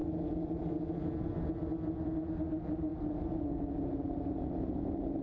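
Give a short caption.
DJI F550 Flame Wheel hexacopter's six electric motors and propellers humming steadily in flight, heard from the onboard camera.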